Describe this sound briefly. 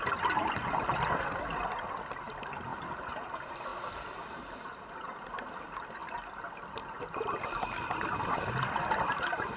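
Scuba diver breathing through a regulator underwater.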